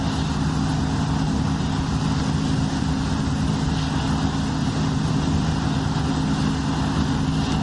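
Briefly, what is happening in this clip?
New Holland CSX7050 combine harvester running steadily with its engine and machinery at a constant hum, while the unloading auger pours grain into a trailer.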